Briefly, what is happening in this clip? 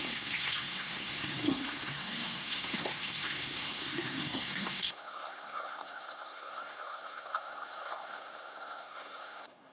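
Bathroom tap running into the sink, with splashes as hands scoop water to rinse the face.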